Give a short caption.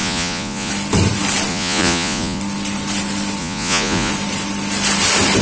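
Clear plastic packaging bags crinkling and rustling in irregular bursts as parts are unwrapped by hand, with a few light knocks of parts being handled.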